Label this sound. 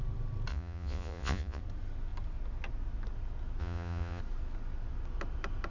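spoon and mug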